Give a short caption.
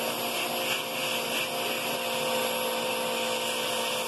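Vacuum cleaner running steadily, its hose nozzle being drawn over a cat's fur.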